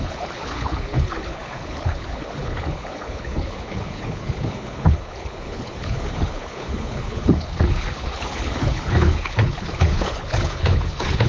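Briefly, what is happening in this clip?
River water rushing and splashing against a kayak's hull as it runs fast current, with wind buffeting the camera's microphone in a steady low rumble.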